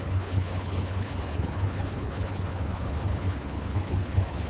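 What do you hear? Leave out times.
A small boat's engine running steadily under way, a low drone under the rush of water along the hull and wind on the microphone.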